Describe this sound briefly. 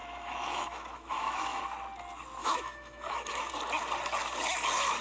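A pack of wolves yelping and whimpering over a dense scuffling noise.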